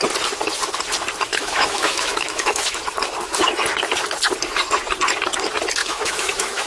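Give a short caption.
Close-miked eating sounds of several people chewing steak and stretchy cheese: a continuous run of wet clicks and lip smacks.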